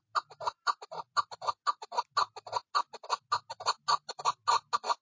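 Female chukar partridge calling in a fast series of short, evenly spaced notes, about six a second, growing louder through the run.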